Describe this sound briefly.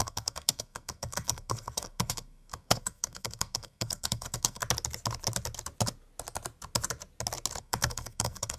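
Typing on a MacBook laptop keyboard.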